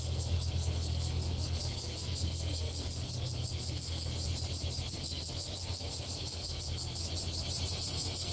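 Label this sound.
insect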